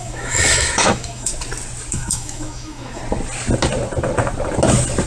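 Small metallic clicks and taps from the parts of a Marryat MR7A fly reel as its cover is fitted and worked into place with a fine pick. The sharpest clicks come about a second in and twice near five seconds in.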